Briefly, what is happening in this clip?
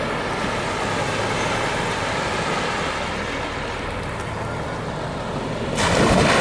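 An SUV wading through a shallow river ford: its engine hums steadily at a distance.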